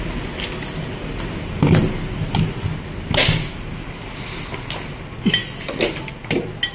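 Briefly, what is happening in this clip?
Knocks and clatter of an angle grinder and its rubber power cord being handled on a workbench.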